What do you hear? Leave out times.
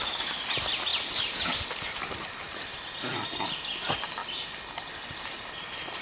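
Two dogs playing, their paws and the walker's footsteps scuffling and crackling over dry leaves and twigs on the forest floor.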